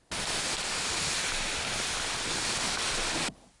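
A steady, even hiss that starts suddenly just after the beginning and cuts off suddenly about half a second before the end.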